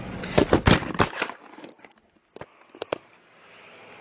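A quick run of sharp clicks and taps from a small plastic makeup product being handled, about a second in, then a few faint clicks.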